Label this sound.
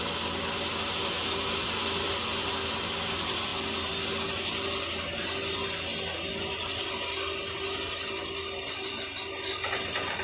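crane engine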